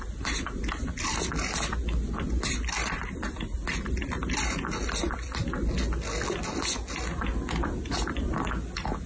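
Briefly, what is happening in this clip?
Baby macaque sucking at a feeding bottle's teat.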